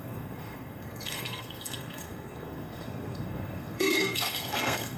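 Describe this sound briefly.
Water poured from a tumbler into an aluminium pressure cooker full of cut vegetables, in several short pours.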